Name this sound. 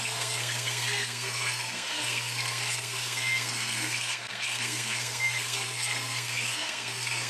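table saw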